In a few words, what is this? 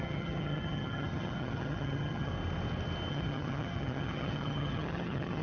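engine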